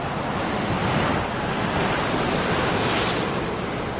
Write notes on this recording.
water crashing into rocks at the Playa de Benijo (sony d50)